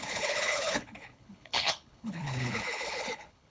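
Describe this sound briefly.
A cat snoring in its sleep.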